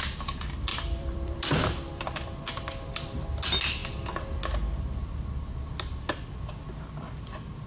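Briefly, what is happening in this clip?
Small metal clicks and scrapes of a hand tool working at a snap ring in a ZF 5HP24 automatic transmission clutch drum.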